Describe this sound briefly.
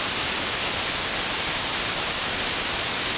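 Loud, perfectly steady static hiss with no rhythm or changes, strongest in the high end, as from an audio recording fault rather than the workshop.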